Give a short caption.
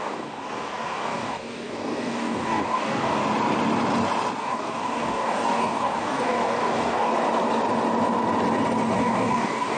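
Porsche 911 GT3 flat-six accelerating hard.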